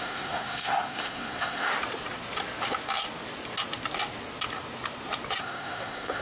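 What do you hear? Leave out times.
Scattered light clicks and taps of hands handling a plastic equipment case and its lid.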